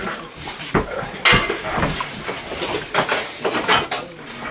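Glassware clinking: a glass bottle and faceted drinking glasses knocking together on a table as a drink is poured into them, several sharp clinks, the loudest about one and a half seconds in.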